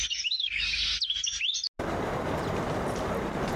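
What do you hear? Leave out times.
Many birds chirping and twittering, a dense tangle of quick rising and falling notes.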